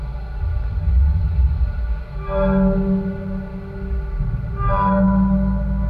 Kaliningrad, Russia, singing railings
contact microphones on the railings
Kaliningrad, Kaliningradskaya oblast, Russia, 8 June 2019